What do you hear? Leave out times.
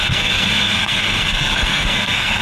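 Motorcycle engine running steadily under way, heard from on the bike, with road and wind noise.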